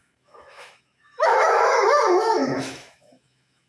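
German Shepherd giving one drawn-out, rough bark that starts sharply about one and a half seconds in and fades out after more than a second.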